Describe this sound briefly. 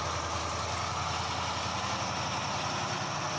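Ural-4320 6x6 truck's diesel engine running as the log-loaded truck crawls through deep mud, getting steadily louder as it comes closer.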